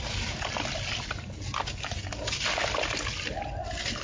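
A block of red gritty sand crumbling in a basin of water: gritty crunching and crackling as wet chunks break off and splash into the water, in irregular bursts, the loudest about two and a half seconds in.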